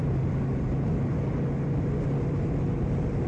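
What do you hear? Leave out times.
Cruiser motorcycle engine running at a steady road speed, heard from the rider's seat, with low wind rumble on the microphone.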